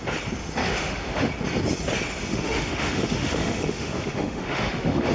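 Container freight train hauled by an EF210 electric locomotive rolling across a steel girder railway bridge: a steady rumble with repeated wheel clacks every half second or so.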